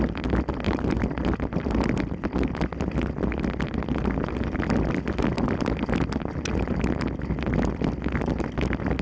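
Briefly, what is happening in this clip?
Mountain bike being ridden over rough ground: wind buffeting the microphone over a steady tyre rumble, with frequent small rattles and knocks throughout.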